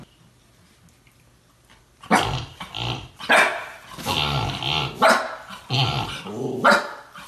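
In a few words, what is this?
dog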